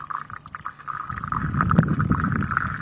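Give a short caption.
Hot water streaming from a samovar's tap into a glass teapot, the splashing turning into a tone that rises slowly as the pot fills. Intermittent low rumble underneath.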